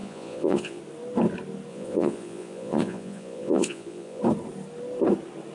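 Car windscreen wipers sweeping back and forth in rain: the wiper motor whines steadily, with a sharp knock at the end of each stroke, about every three-quarters of a second.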